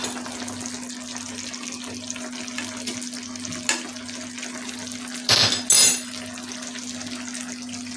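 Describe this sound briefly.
Food simmering in a clay tagine, a soft steady sizzling hiss over a low hum. It is broken by a few sharp knocks.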